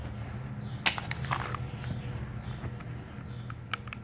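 A sharp click about a second in, then a few lighter clicks and rustles, from the takedown button and lever of a Beretta 9000S polymer-frame pistol being worked by hand while field-stripping it. A couple of faint clicks come near the end.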